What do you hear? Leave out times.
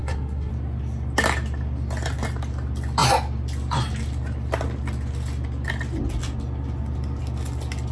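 Plastic toy kitchen pieces and play food being handled: a handful of separate light clicks and knocks, scattered irregularly, over a steady low hum.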